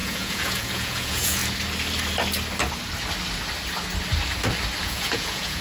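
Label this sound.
chopsticks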